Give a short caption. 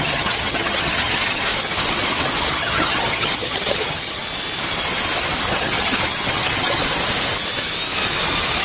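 A bullet spinning in a chuck, being ground against a small mounted grinding stone: a loud grinding with a high steady squeal.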